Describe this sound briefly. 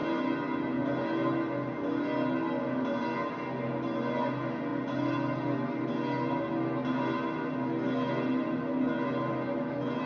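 The large church bells of St Peter's Basilica ringing in a continuous peal.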